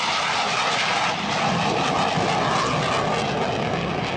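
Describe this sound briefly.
McDonnell Douglas F-15C Eagle's twin turbofan engines in afterburner during a low pass and pull-up: a loud jet roar that deepens in pitch as the jet passes and climbs away.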